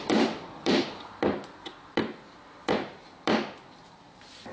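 Hammer tapping wooden dowels into their holes in the edge of a veneered MDF panel: six sharp taps about every half second, stopping after three and a half seconds. A steady low hum follows near the end.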